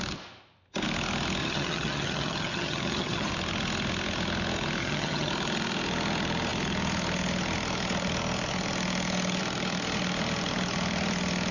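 Cordless impact wrench hammering steadily as it turns the screw of a C-frame ball joint press, pressing a new ball joint into a steering knuckle. It starts suddenly about half a second in after a short blip and runs without a break.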